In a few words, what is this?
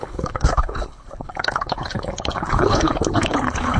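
underwater bubbles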